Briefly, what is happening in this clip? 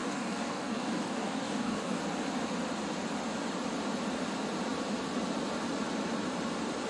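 River rapids rushing steadily over rock ledges at the top of a waterfall chute.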